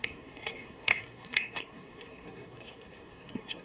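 Handling noise from a small plastic action figure: a few light clicks and taps as fingers pinch and move its arm and soft plastic robe.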